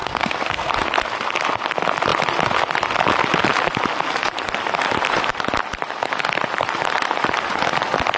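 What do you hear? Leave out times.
Rain falling steadily on the sea and an open bamboo-outrigger boat: a dense, even hiss of countless drops.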